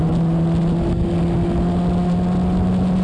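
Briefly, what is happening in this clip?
Onboard sound of a Kawasaki ZX-6R 636's inline-four engine at speed on track, over a steady rush of wind noise.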